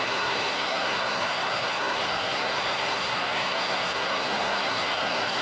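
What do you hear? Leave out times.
Scag Tiger Cub zero-turn mower engine running steadily just after a cold start in a freezing shop, having sat unused for a month.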